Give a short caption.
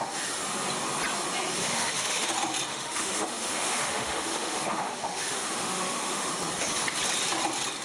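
Automatic chocolate snack-pack packing machine running: a loud, steady mechanical clatter and hiss with scattered clicks.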